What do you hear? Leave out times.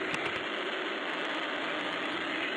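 1:16 radio-controlled Tiger I tank driving, heard from on board: a steady mechanical whir and rattle of its drive and tracks.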